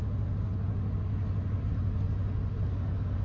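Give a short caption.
1995 Chevrolet K1500 pickup driving at a steady speed, heard from inside the cab.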